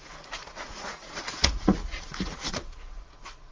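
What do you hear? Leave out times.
Plastic packing bag crinkling and foam packing rubbing as a 3D printer frame is unwrapped by hand.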